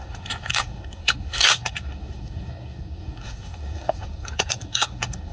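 Shotgun being handled and its action worked after a shot: two sharp metallic clacks about a half and one and a half seconds in, followed by lighter scattered clicks and handling noise.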